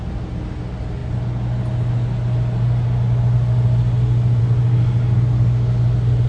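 Large air-conditioning unit running with a loud, steady low hum that grows a little louder about a second in.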